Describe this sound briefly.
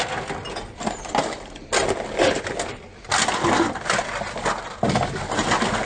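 Plastic bags, wrappers and takeaway cups crinkling and rustling as a gloved hand rummages through rubbish in a bin.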